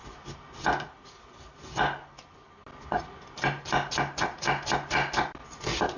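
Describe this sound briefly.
Kitchen knife cutting carrot and king oyster mushroom on a wooden cutting board.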